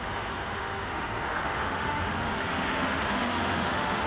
Sound effects > Vehicles
A car passing by in Tampere, Finland. Recorded on an iPhone 16's built-in microphone. This clip is recorded for the COMP.SGN.120 Introduction to Audio and Speech Processing course project work in Tampere University.